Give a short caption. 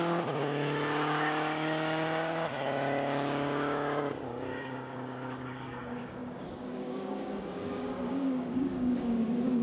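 Racing car engines revving, their pitch sweeping up and down.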